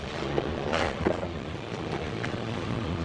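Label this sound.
rumble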